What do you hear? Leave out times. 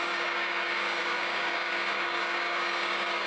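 Weiss WMP280V-F bench lathe running, its spindle turning at a few hundred rpm, with a steady motor and gear hum.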